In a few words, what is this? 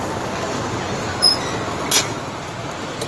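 street ambience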